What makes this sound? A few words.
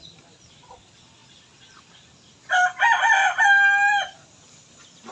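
rooster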